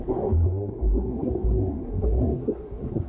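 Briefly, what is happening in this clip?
Muffled underwater sound of seawater heard through a submerged camera: low sloshing and gurgling with a few dull knocks and thuds.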